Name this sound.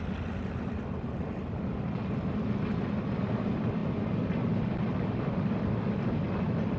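freight train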